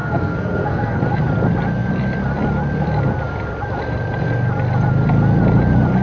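Bicycle riding along a paved cycle path: a steady low rumble of tyres and wind on the microphone, growing louder over the last second or so. A faint, thin high whine steps between two pitches throughout.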